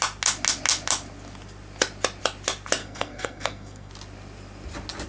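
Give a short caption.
Sponge dauber dabbing ink onto the edges of paper flower petals.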